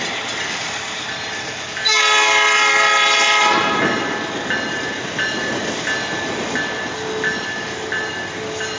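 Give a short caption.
Approaching locomotive's air horn sounding for a grade crossing.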